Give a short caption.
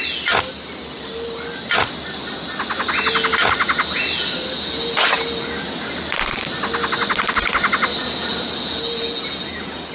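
Outdoor insect chorus of crickets, a steady high-pitched buzzing.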